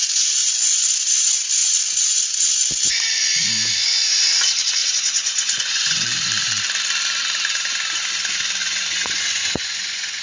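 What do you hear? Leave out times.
Small electric motors and plastic gears of battery-powered toy train engines whirring and rattling steadily on plastic track, with a few sharp clicks.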